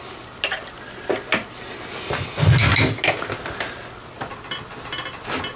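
Metal clicks and clunks of a wood lathe's scroll chuck being tightened with its chuck key: a few separate ticks, a louder clunk about two and a half seconds in, then lighter ticks.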